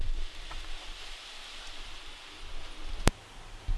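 Wind rumbling on the microphone with faint rustling. A sharp click a little over three seconds in, after which the sound drops to quiet room tone.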